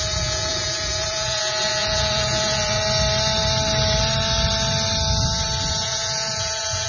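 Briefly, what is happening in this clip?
Small Tamiya hobby electric motor inside a homemade miniature generator running with a steady whine and several overtones.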